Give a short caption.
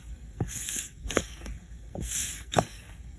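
Tape-covered paper squishies crinkling and crackling as they are handled and squeezed.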